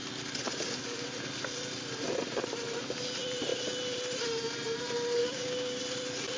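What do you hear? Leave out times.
Concrete-pour machinery running steadily: a truck-mounted concrete pump and a concrete vibrator.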